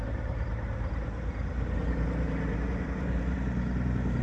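Diesel engine of a long-hood semi tractor pulling a flatbed trailer as it drives past, a steady low engine drone that grows louder about one and a half seconds in as the truck draws nearer.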